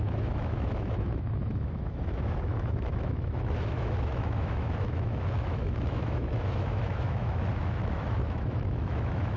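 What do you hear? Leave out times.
Wind buffeting the microphone on a moving motorcycle, with the 2015 Yamaha FZ6R's parallel-twin engine droning steadily underneath.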